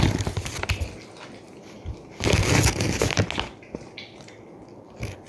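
An Alaskan Malamute crunching food: a burst of crackly crunching at the start, and another short run of crunches about two and a half seconds in.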